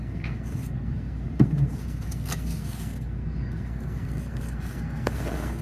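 Steady low hum, with a dull thump about one and a half seconds in. A rustle near the end as a plastic cap is stretched and pulled down over foam-covered locs.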